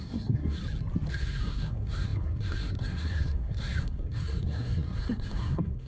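Spinning fishing reel being cranked on a bent rod, its gears and ratchet clicking, over a low rumble of wind and water.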